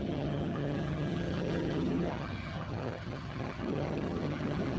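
F-22 Raptor's twin Pratt & Whitney F119 turbofan engines running as the jet taxis: a loud, steady rumble that swells about two seconds in, drops off suddenly, and builds again after about four seconds.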